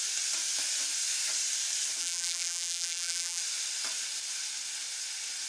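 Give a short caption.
Chopped tomatoes and green peas sizzling in hot oil in a steel kadhai, with a steady frying hiss. A spatula stirs the mix, scraping and tapping the pan now and then.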